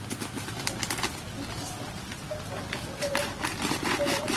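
Plastic packet of crispy frying flour crinkling and rustling as it is handled and torn open, in quick crackly bursts. A bird coos in short low calls in the background.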